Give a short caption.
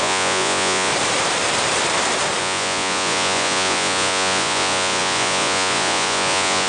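Steady rushing noise with no distinct events.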